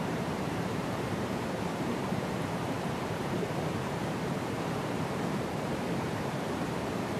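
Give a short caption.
Forest stream flowing and splashing over rocks and small cascades in a steady, even rush of water.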